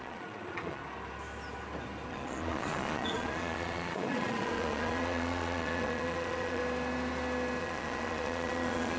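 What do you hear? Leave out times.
CNG Amrep automated side-loader recycling truck idling with a steady whine.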